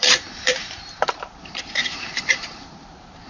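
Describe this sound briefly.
Hands handling a plastic ProClip dash mount and peeling the backing liner off its adhesive tape: scattered sharp plastic clicks.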